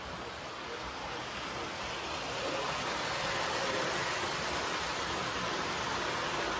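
O scale model trains running on the layout's track: a steady rolling rumble of wheels and motors, a little louder around three and a half seconds in.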